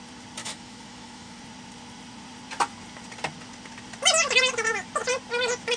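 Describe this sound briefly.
A cat meowing, a run of several short calls that bend up and down in pitch late on. Earlier come a few brief rasping or rustling noises.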